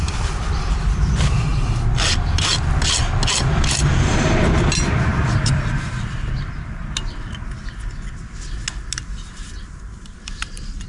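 Handling noise from work on a horse's hoof during a trim: a quick run of about six short scraping strokes, roughly three a second, over a low rumble. After the strokes it turns quieter, with a few light clicks.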